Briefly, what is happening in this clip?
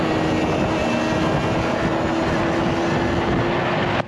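Yamaha R1 inline-four sport-bike engine running at a steady pitch under way, with wind rushing over the microphone.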